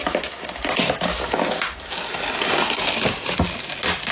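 Plastic wrapping crinkling and paper tearing as a firmly glued cover gift is pulled off a magazine, ripping the cover. There are sharp crackles about a second in and again near the end.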